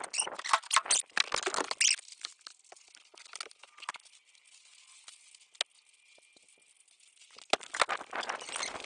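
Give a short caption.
Irregular squeaks, scrapes and clicks of a piece of old rubber hose being worked around a bar and tightened by hand.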